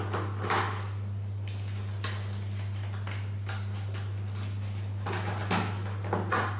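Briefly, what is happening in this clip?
Irregular clicks, rattles and knocks from hands working the cables and plastic spiral cable wrap at an electric scooter's handlebar stem.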